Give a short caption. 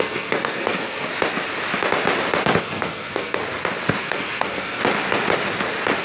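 Fireworks display.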